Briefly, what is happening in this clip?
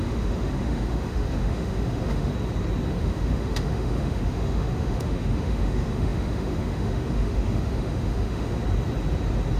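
Airbus A321 airliner cabin noise during the descent to land: a steady low rush of engine and airflow heard from a window seat by the wing, with a faint steady high whine.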